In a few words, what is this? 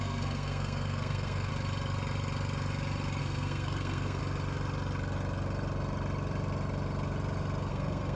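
boat engine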